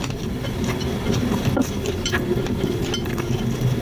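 Fingers picking fried noodles out of a bowl: faint scattered ticks and clinks, with one sharp click about one and a half seconds in.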